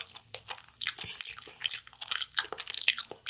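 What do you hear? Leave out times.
Close-miked chewing of a Japanese wagashi sweet: a continuous run of small mouth clicks and smacks as the mouthful is worked.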